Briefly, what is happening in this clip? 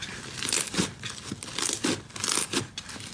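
Hand-worked slime being stretched, pressed and squeezed: a fast, irregular run of crackles and pops that grows louder and denser.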